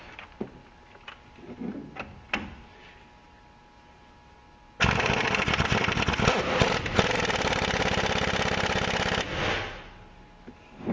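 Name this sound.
impact wrench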